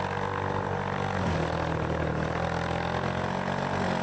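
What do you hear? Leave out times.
An all-terrain vehicle's engine running steadily under load, its revs rising and falling in steps several times.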